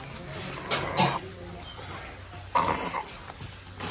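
A boy's throat sounds as water is poured into his open mouth from a steel tumbler, two short bursts about a second and about three seconds in, over a steady low hum. He swallows with difficulty, and the water sometimes catches in his throat.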